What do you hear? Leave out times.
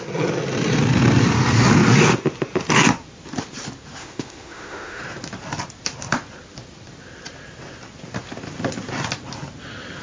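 Packing tape on a cardboard box being slit with a utility knife.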